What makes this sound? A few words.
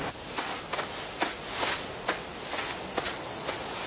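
bird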